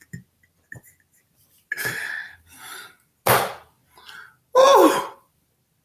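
A man's laughter trails off in a few short pulses, then non-speech breath and voice sounds follow. There is a breathy exhale about two seconds in, a short sharp mouth sound about a second later, and a sigh that falls in pitch about five seconds in.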